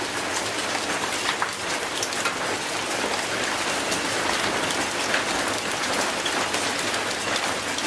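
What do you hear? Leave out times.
Steady rain falling on wet concrete and an old rusty metal gate, a dense hiss of rain with many separate drop ticks.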